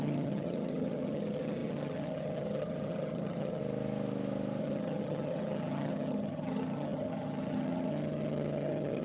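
Lifted Polaris RZR side-by-side's engine running at low, steady revs as it crawls through mud, with a brief rise in revs about half a second in and a dip and recovery about six and a half seconds in.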